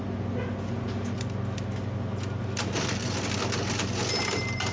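Keys of an old push-button cash register clicking in quick succession from about three seconds in, over a low steady hum. A thin steady high tone joins in during the last second.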